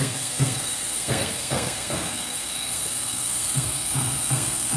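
Steady hiss with a string of short, soft low thuds, about nine in all, bunched in two groups: one group in the first couple of seconds and another near the end.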